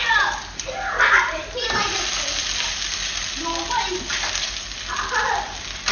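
Salmon cakes sizzling in oil in a nonstick skillet while a spatula scrapes under them to flip them. The sizzle swells about one and a half seconds in, as a cake is turned onto its other side, and then runs on steadily.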